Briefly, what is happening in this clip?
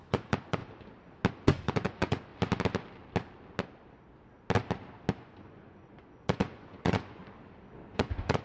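Aerial fireworks display.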